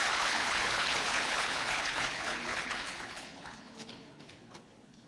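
Audience applauding in a hall, loud at first, then dying away over about five seconds.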